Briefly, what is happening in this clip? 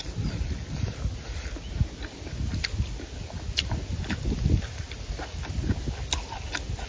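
A person chewing boiled beef tripe close to the microphone, with wet mouth smacks and scattered sharp clicks.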